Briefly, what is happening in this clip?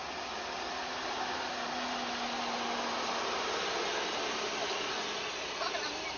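Heavy diesel vehicles crawling in a traffic jam.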